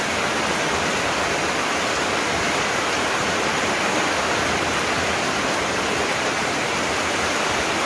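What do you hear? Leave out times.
Heavy rain pouring steadily onto leaves, bare earth and a paved path: a dense, even hiss with no single drops or thunder standing out.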